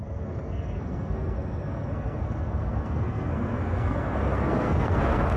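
A Ford F-150 pickup with a 3.5L EcoBoost V6 approaching and driving past, engine rumble and tyre noise growing steadily louder and loudest near the end as it goes by.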